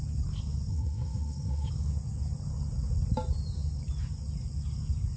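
Crickets chirring steadily over a low rumble, with a few faint clicks as hands pick through a pile of snail shells.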